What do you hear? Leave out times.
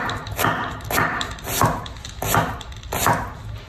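Cleaver chopping a peeled onion on a wooden cutting board.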